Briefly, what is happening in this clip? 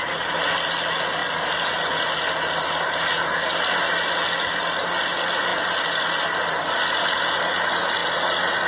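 Fiat Allis crawler tractor pulling a deep plough through dry soil: its diesel engine working steadily under load, with a steady high squeal from the tracks and implement over the engine.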